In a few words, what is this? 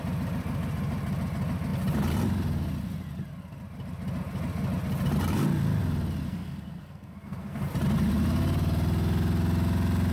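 motorcycle exhaust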